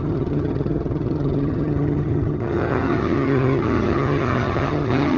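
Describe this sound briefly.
ATV engine running while being ridden, its pitch rising and falling over and over as the throttle is worked.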